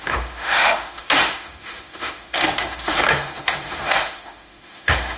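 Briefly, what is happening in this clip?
Objects being handled out of view.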